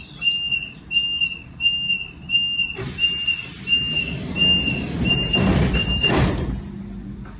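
Door-closing warning beeps of a DB class 422 S-Bahn electric train standing at the platform: a high, steady beep repeating a little under twice a second, stopping about six seconds in. From about three seconds in, a hiss of air builds and peaks in two loud whooshes just before the beeping ends, then the train hums quietly.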